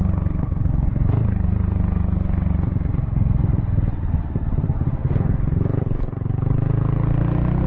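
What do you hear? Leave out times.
Yamaha XSR155's single-cylinder four-stroke engine running under way, with heavy wind rush on a helmet-mounted camera.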